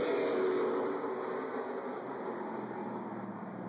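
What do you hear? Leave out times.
A pack of short-track stock cars racing around the oval at full throttle, their engines merging into one loud drone.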